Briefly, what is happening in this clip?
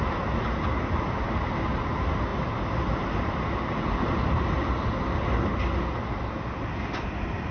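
Electric-hauled passenger train running at speed on the rails.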